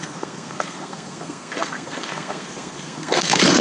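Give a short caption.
A big hooked bass thrashing at the surface beside a kayak.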